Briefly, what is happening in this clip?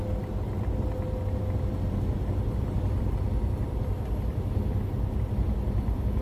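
Steady engine and road drone inside a moving vehicle's cab.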